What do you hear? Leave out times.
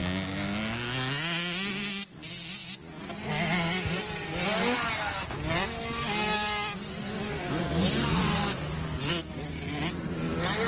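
Small 65cc two-stroke motocross engines, the Husqvarna TC65 among them, revving hard on a dirt track: the pitch climbs through each gear and drops back again and again.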